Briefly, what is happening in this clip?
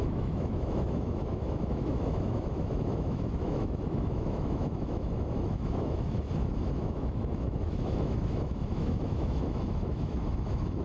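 Wind buffeting the microphone of a hood-mounted GoPro on a moving car, mixed with the car's road noise: a steady, low rumbling rush that does not let up.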